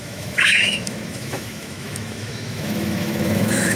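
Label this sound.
budgie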